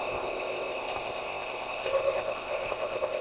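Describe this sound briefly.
Electric motor and gear drivetrain of a 1/6-scale RC Willys Jeep whining steadily as it drives over a dirt trail, as picked up by an onboard camera. The whine's pitch wanders slightly up and down, with a few faint clicks.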